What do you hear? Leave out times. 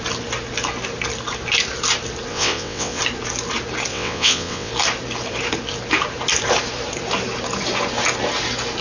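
Close-up chewing and crunching of crisp fried seafood batter: a run of irregular small crunches and mouth sounds, over a faint steady hum.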